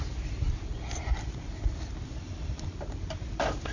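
A few faint clicks of two pairs of jewelry pliers working a link of a metal chain open, over a low steady hum.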